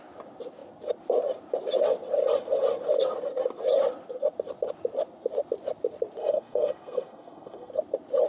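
Spatula scraping and stirring a flour-and-oil roux around the bottom of a camping pot on a gas camp stove, in quick irregular strokes that start about a second in, pause briefly near the end and resume.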